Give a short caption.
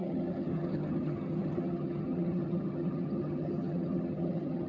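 Small electric fan motor inside a homemade cardboard mini air conditioner running, a steady hum with a rush of blown air.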